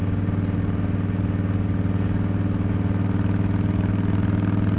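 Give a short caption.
2024 Harley-Davidson Street Bob 114's Milwaukee-Eight V-twin running under way through a Cobra Neighbor Hater slip-on exhaust. The engine holds a steady note for much of the time.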